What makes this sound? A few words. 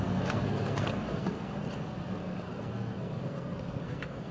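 bus engine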